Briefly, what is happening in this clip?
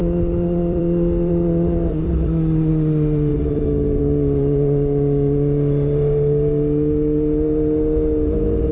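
Kawasaki ZX-25R's 250 cc inline-four running through a DX Generation GPR aftermarket exhaust while riding in traffic, over low wind rush on the camera mic.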